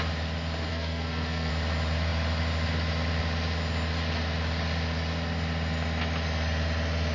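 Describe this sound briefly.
Hitachi 48U mini excavator's diesel engine running steadily as it works.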